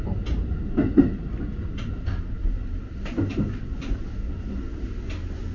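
Low rumble inside an electric commuter train rolling slowly beside a station platform, with a few scattered soft clunks and knocks from the carriage and wheels.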